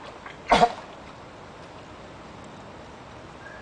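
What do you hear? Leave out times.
German Shepherd dog wading in a shallow creek, making about six short, sharp bursts of sound.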